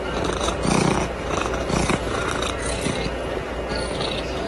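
Long-haired domestic cat purring faintly, a low rumble that swells and eases.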